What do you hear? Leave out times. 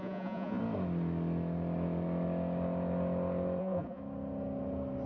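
Car engine running hard at high revs.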